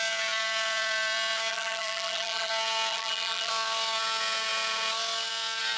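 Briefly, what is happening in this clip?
Small electric detail sander running, held against small walnut workpieces: a faint, steady motor whine.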